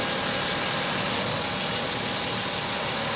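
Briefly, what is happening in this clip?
A 50-ton truck crane's diesel engine running steadily while the crane holds a load, with a steady whine over the engine noise.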